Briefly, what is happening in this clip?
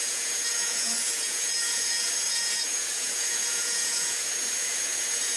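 A high-speed rotary carving tool with a burr, running with a steady whine while it grinds into the wood of a rifle stock.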